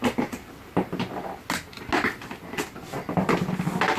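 Cardboard box and packing inserts being handled as a toy is taken out: scattered light scrapes, rustles and taps at irregular intervals.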